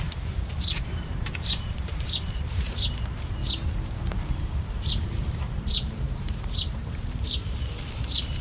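A bird repeating a short, high chirp about once a second, over a steady low rumble.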